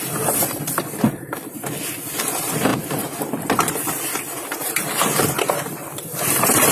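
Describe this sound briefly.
Irregular knocks and thumps on a small fishing boat's deck and gunwale while a large billfish is handled aboard, with a low steady hum underneath.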